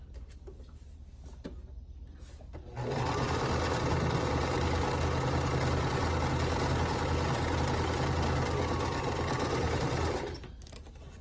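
Singer Start domestic sewing machine stitching a seam, running at a steady speed for about seven seconds; it starts about two and a half seconds in and stops a little before the end.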